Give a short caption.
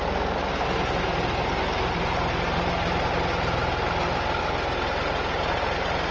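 Diesel skid-steer loader engine running and driving off.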